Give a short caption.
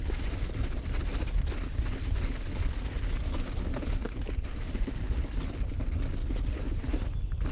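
Mountain bike rolling fast down a leaf-covered dirt trail: wind buffets the handlebar-mounted camera's microphone, and tyres and frame rattle and jolt over the ground.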